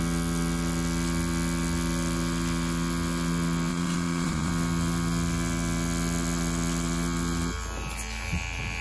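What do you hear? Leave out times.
CNC WE wireless pen-style rotary tattoo machine running continuously with a steady electric hum as it pulls lines in practice skin.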